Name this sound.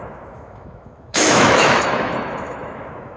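rifle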